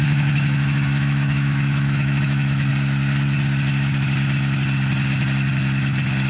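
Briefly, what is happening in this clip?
Powered parachute trike's engine and pusher propeller running at idle.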